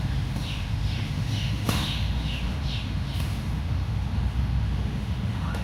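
Badminton racket striking the shuttlecock with one sharp crack about one and a half seconds in, and a fainter tap near the end. A run of short, high, falling chirps repeats about twice a second over a steady low background hum.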